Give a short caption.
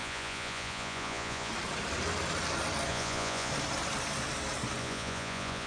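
Model Flying Scotsman 4472 locomotive with powered tender drive running its coaches along the layout track: a steady rolling hiss.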